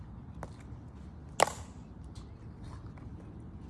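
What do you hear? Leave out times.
Footsteps of Tomb of the Unknown Soldier guards marching across the stone plaza: their metal-tapped shoes click sharply at a steady pace.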